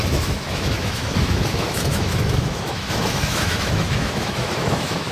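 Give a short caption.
A freight train's covered hopper cars rolling past, their wheels making a steady rumble on the rails with some clickety-clack.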